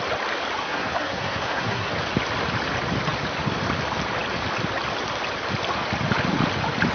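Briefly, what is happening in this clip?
Small woodland brook babbling over a shallow rock ledge: a steady rush of running water.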